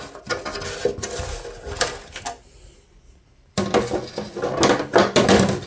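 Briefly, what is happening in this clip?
Clear plastic diffuser cover of an Industria 2500 light fitting being handled and pushed onto the fixture: repeated stretches of rattling, scraping and clicking plastic, with short pauses between them.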